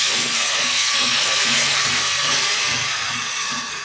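Water hissing in a hot kadhai of mustard greens as a glass of water is poured in; a steady hiss that fades toward the end.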